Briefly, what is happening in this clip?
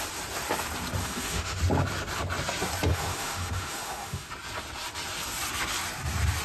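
Sponge scrubbing a soapy stainless steel sink, with a few light knocks.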